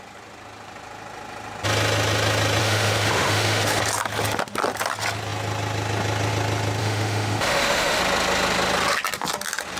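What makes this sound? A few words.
plastic crushing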